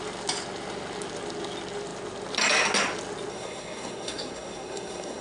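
A spoon knocks twice against the rim of a stainless steel saucepan, about halfway through, over the faint steady bubbling of hot caramel with butter just stirred in.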